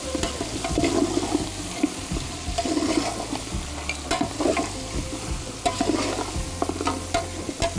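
Meat and sliced onions sizzling in a large aluminium pot while a slotted spoon stirs them, the spoon knocking and scraping against the pot's sides again and again.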